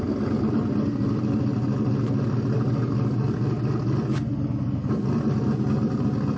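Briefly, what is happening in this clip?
Built 2003 Ford Mustang SVT Cobra's V8 idling steadily, loud and even throughout.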